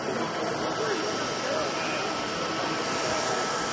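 Steady rushing air noise from a running 3D printer's cooling fans close up, with a faint steady whine and distant voices behind.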